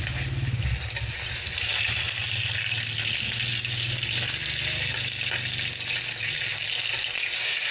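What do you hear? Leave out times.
Dried fish dropped into hot oil in a wok.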